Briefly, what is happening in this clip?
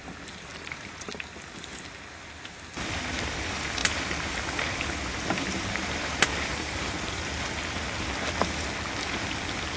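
Raw banana bajji, battered slices deep-frying in hot oil: a steady sizzle full of small pops and crackles.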